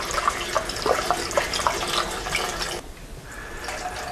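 Water-and-metal-wash mixture pouring from a can through a plastic funnel into a steel fuel tank, splashing and trickling. The flow weakens briefly about three seconds in, then picks up again.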